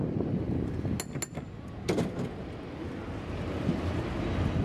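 San Francisco cable car rolling along its track, a steady rumble of wheels on rail. A few sharp clacks come about a second in and one more around two seconds in.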